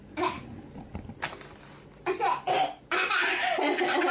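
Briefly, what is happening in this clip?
A toddler laughing hard in repeated bursts of belly laughter.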